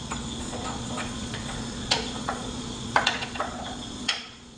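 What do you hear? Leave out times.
Scattered light metal clinks and taps as parts and tools are handled inside a John Deere 4430 transmission case while the pump pipes and their O-rings are fitted. A steady faint hum with a thin high tone runs underneath.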